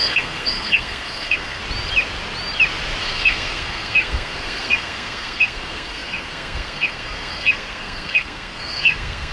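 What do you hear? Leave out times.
Golden eagle nestling begging for food as a parent brings prey to the nest.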